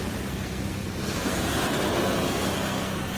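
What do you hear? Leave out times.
Surf breaking and washing up a sand-and-pebble beach, with wind buffeting the microphone.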